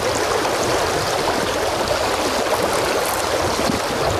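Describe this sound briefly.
Fast, shallow river water rushing steadily over a stony riffle.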